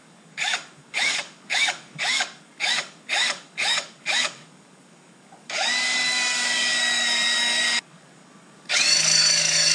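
Cordless Ridgid drill with a long bit boring through plastic and an aluminum bracket. It starts with about eight short trigger bursts, each winding up in pitch, then runs steadily twice for about two seconds each.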